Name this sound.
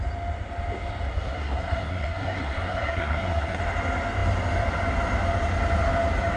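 electric locomotive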